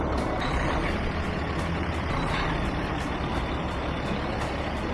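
Semi truck's diesel engine running steadily with a low rumble.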